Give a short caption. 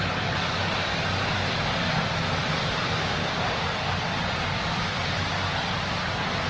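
Steady hissing roar of a balcony fire fed by gas leaking from a gas grill's tank.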